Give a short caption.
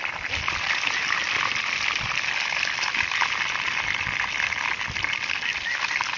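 Battered chicken pieces deep-frying in a large pot of hot oil: a steady, loud sizzle and crackle. The chicken has browned and is being lifted out with a wire skimmer.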